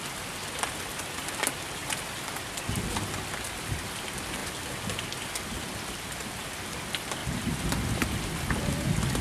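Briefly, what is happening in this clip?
Steady rain, with single drops ticking sharply on a nearby surface.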